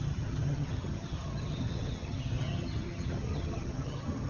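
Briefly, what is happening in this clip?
Outdoor ambience.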